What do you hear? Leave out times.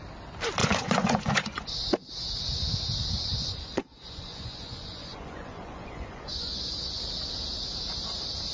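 A few brief splashes of hands in shallow muddy water.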